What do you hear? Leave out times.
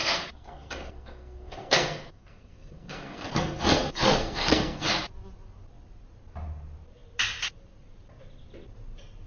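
Cordless drill-driver run in short bursts, driving screws to fix a round light fixture to the ceiling, with handling knocks in between.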